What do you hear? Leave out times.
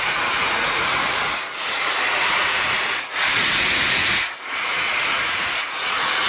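Peppercorn A1 three-cylinder steam locomotive 60163 'Tornado' venting steam from its open cylinder drain cocks.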